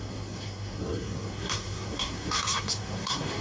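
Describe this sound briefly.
A steel spoon clinking lightly against glass and dishware while scooping soaked basil seeds, about six short taps.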